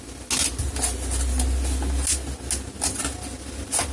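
Sharp plastic clicks and knocks, about five spread through a few seconds, from the laptop's DVD drive being pushed and worked into its bay against the case. The drive is not yet clipping in. A low rumble of handling runs through the middle.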